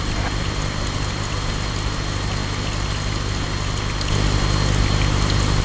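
Muffled underwater ambience picked up by an action camera in its waterproof housing: a steady low hum under a faint hiss, with a few faint clicks, swelling slightly about four seconds in.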